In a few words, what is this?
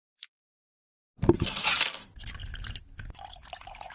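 pouring liquid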